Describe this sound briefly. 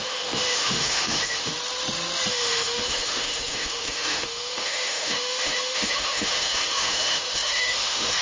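A few sharp clicks.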